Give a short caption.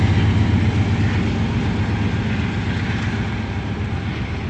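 BNSF diesel locomotive running with a steady low engine drone, its freight train rumbling along the rails, fading steadily as it moves away.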